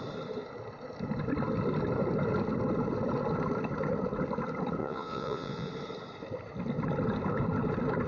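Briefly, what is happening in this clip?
Scuba diver breathing through a regulator underwater: a short hissing inhale.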